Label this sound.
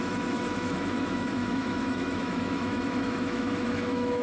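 inverter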